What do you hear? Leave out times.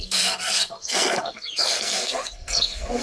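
Chickens clucking amid scraping and knocking from things being handled.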